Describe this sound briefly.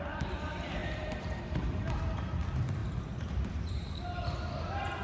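Basketball bouncing on a hardwood gym floor during play.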